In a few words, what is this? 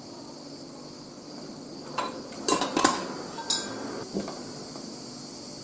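spoon and jar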